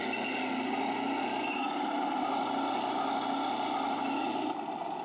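Radio-controlled King Tiger model tank driving under load as it struggles up a dirt slope, its drive running with a steady mechanical whine. The sound thins out abruptly near the end.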